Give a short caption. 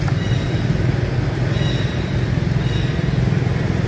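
A steady low rumble of background noise.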